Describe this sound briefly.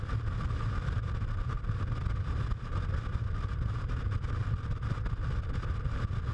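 Motorcycle cruising at a steady speed, heard from the pillion seat: a constant low rumble of engine, tyres and wind that does not rise or fall.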